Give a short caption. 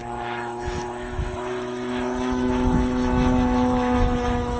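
Radio-controlled Extreme Flight Edge 540T aerobatic model plane droning overhead, its propeller note rising slightly, holding steady.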